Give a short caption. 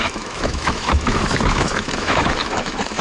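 2021 Giant Reign Advanced Pro 29 mountain bike riding down a rocky trail: tyres crunching over rock and dirt, with the bike knocking and rattling over bumps.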